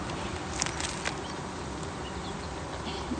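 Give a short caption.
Honeybee colony humming steadily from the open hive box.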